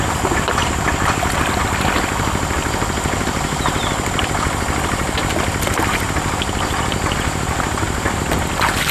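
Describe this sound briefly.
Steady river water noise with a few faint sharp clicks or knocks.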